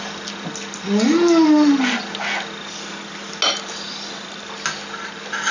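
A metal spoon clinking and scraping in a ceramic bowl as a toddler eats, with one sharp clink a little past halfway and a softer one about a second later. Near the start, a short hummed voice rises and then falls in pitch.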